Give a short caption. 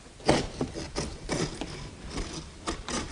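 Knife blade slicing through a taut nylon kayak skin.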